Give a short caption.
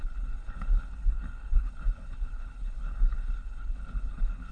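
Mountain bike riding down a leaf-covered dirt trail, heard through a helmet camera: a steady muffled rumble of wind and tyres over the ground.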